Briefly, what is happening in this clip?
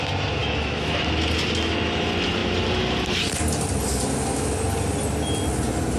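Single-deck bus in motion heard from inside the passenger saloon: a steady engine and road rumble, with a drivetrain note that rises and falls in pitch and occasional clicks and rattles from the bodywork.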